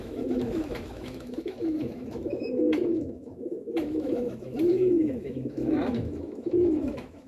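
Several domestic pigeons cooing, one low coo after another and overlapping, each rising and falling in pitch.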